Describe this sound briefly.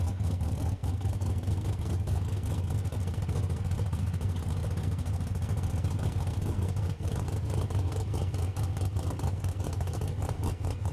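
Supercharged engine of a 1941 Willys gasser idling steadily, a loud, even low rumble.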